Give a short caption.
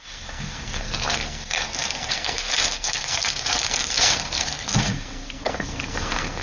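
Chewing gum close to a microphone.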